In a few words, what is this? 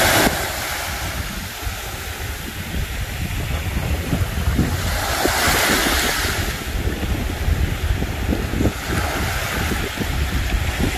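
sea waves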